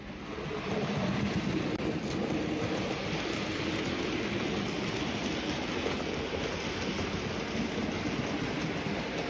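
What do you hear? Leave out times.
Model railway train running on the track.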